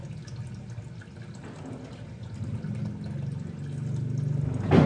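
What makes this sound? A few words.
running water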